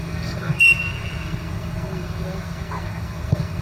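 A referee's whistle blows once, short and shrill, about a second in, signalling the free kick. Near the end there is a single sharp knock as the ball is struck. Faint distant voices sit underneath.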